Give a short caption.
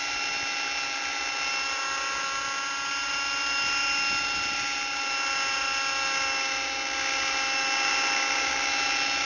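T-Rex 600 Nitro Pro radio-controlled helicopter in flight, its OS 50 Hyper two-stroke glow engine with a Hatori performance muffler running steadily at a high, even pitch.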